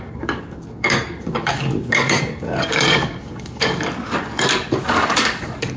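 Hard plastic toy parts clicking, clattering and knocking against a wooden tabletop as they are picked up and handled, in irregular bursts with the loudest knock about two seconds in.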